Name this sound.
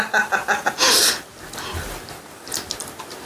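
laughter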